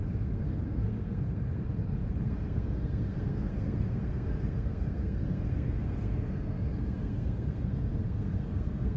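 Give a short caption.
Steady cabin noise inside an Airbus A380 on approach: a low, even roar of the engines and the airflow over the fuselage.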